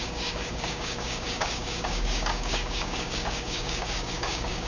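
Felt whiteboard eraser rubbing across a whiteboard in quick, repeated wiping strokes, a faint rubbing.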